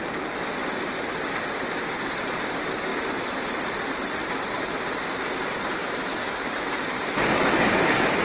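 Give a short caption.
Steady rushing machinery noise from the recycling plant and the wheel loader at work.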